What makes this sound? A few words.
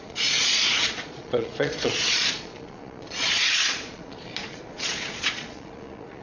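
knife cutting paper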